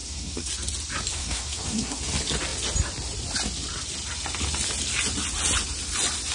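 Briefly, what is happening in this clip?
A pit bull puppy snapping and biting at a jet of water, with dog breathing and the hiss and splash of the spray on the grass. The spray's hiss is steady under many short irregular splashes, growing slightly louder.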